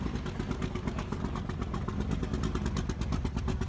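A vehicle engine running at idle, with a rapid, even pulsing.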